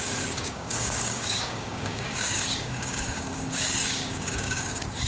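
Motorized LEGO Technic 8110 Unimog with two XL motors driving through snow: a faint steady motor and gear hum under short crunches of snow that come about every second and a half.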